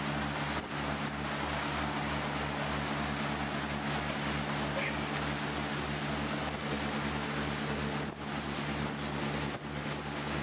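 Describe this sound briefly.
Motorboat engine running steadily at speed, a constant low drone with an even pulse, over the continuous rush of water churned up by the hull.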